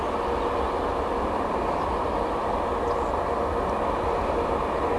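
Airbus A380's four turbofan engines on landing approach: a steady rushing drone over a low rumble, with a faint held tone.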